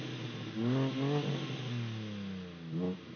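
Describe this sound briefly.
BMW M4 G82's S58 twin-turbo straight-six idling through its exhaust with both exhaust valves held open by an aftermarket valve controller.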